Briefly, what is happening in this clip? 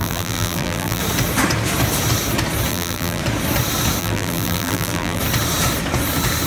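Single-cylinder Lister D stationary engine running, driving a Mather & Platt water pump and air compressor.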